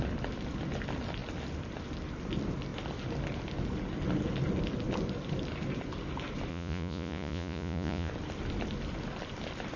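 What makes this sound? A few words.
rain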